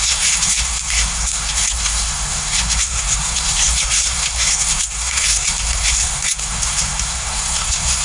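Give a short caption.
Utility-knife blade shaving the wood of a coloured pencil to a point: a continuous run of quick, short, dry scraping strokes.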